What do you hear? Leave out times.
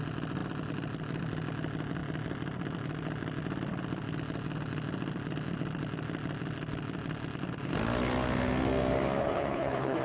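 Junior dragster's single-cylinder engine idling steadily.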